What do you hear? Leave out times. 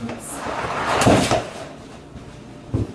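A plastic storage tote piled with hiking gear being pushed and shifted across a carpeted floor: a string of knocks and thumps with rustling of bags and clothing.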